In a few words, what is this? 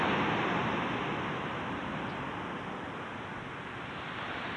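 ocean waves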